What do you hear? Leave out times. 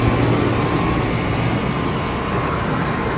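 Outdoor central air-conditioner condenser unit running.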